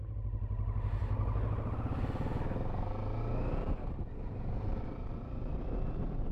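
Kawasaki Versys 650's parallel-twin engine pulling away and gaining speed, growing louder over the first second and rising slightly in pitch, heard from the rider's seat.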